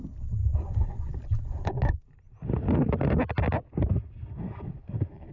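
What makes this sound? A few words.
water splashing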